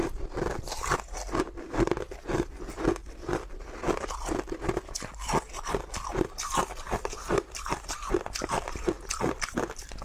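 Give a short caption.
Thin sheets of frozen cola ice being bitten and chewed close to the microphone: a continuous run of crisp cracks and crackling crunches.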